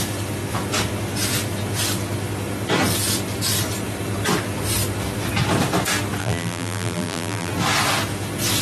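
Scattered light knocks, clicks and clatters of things being handled in a kitchen, with a brief rustling sound near the end, over a faint steady low hum.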